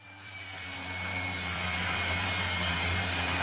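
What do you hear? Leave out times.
A few light clicks and knocks as the blade-tilt knob of an Elektra Beckum table saw is set.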